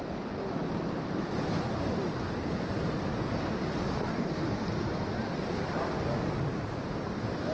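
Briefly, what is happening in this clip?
Whitewater rapids rushing steadily around and against an inflatable paddle raft as it runs through them, heard up close from the boat.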